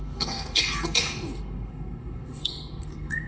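African grey parrot making a few sharp clicks in the first second and a half, then a clear whistled note a little past three seconds in that steps slightly down, holds briefly and ends in a quick downward sweep.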